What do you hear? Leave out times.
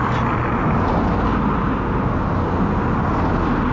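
Low steady rumble of an idling truck engine with road traffic swelling and fading.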